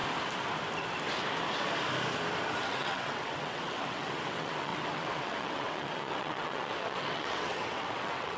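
Steady city street ambience: a constant wash of road traffic noise.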